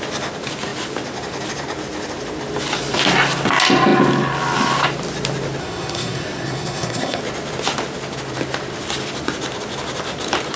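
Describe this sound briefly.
Stabilo All charcoal pencil writing on a mixed-media journal page.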